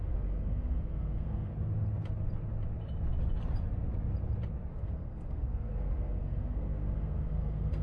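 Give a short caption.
Volvo FH 460's diesel engine heard from inside the cab, pulling the truck away from a standstill and accelerating, the engine note changing in steps as it goes up through the gears. Tyre and road noise grow as the speed rises.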